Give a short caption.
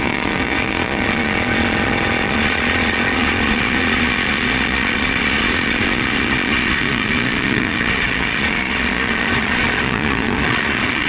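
Motorcycle engine running at road speed.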